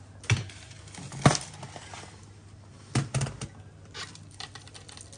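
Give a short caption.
Small goods being handled and set down on a shop counter.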